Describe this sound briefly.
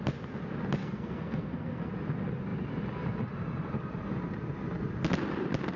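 Aerial fireworks shells bursting one after another, each a sharp boom with an echoing tail, over a continuous low rumble.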